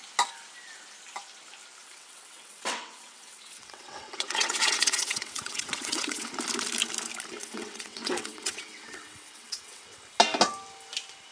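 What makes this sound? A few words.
water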